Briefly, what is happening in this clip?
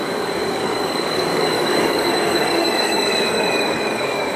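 Serbian Railways Stadler FLIRT electric multiple unit rolling slowly into the platform, its steady running noise carrying a high, steady squeal and a whine that falls in pitch as the train slows.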